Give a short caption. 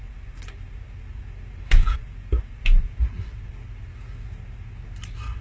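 Scattered soft thumps and clicks from hands striking the chest and each other while signing.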